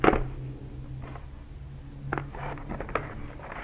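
Scissors cutting a crinkly plastic toy package: a handful of short separate snips and crinkles, the strongest just after the start, over a faint steady low hum.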